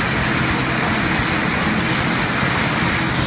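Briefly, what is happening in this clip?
Motorboat underway: a steady engine hum under the constant rush of churning wake water and spray, with wind on the microphone.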